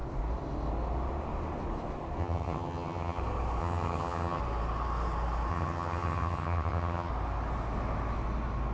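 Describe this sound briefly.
Wind rushing over the helmet camera's microphone, with the engine and tyre noise of a Yamaha scooter riding along a paved road.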